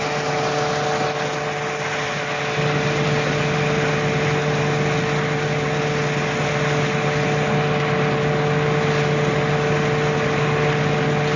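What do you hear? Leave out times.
Engine-driven thresher running steadily with a constant hum while dried Job's tears plants are fed into it by hand.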